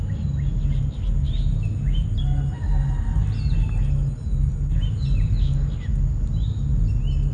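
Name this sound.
rooster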